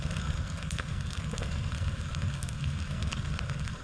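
Small campfire crackling, with scattered sharp pops (a louder one about a second in and another later on) over a low steady rumble and light rain.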